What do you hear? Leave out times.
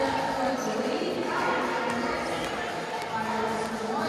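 Indoor arena crowd noise between rallies: many voices chattering and calling in a large, echoing hall.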